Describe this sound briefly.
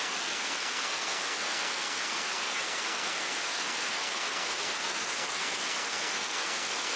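Steady tropical rain falling, an even, unbroken hiss with no let-up and no single drops standing out.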